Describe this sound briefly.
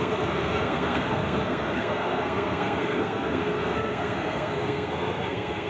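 Diesel locomotive's engine running loud as it passes close by.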